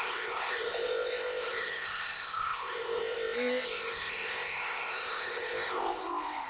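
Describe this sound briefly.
Metabo HO 26-82 electric planer (620 W motor, two-knife cutter head up to 17,000 rpm) running and planing wood under load.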